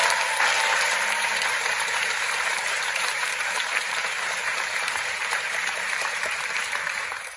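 Large audience applauding, a steady crackle of many hands clapping that dies away over the last couple of seconds.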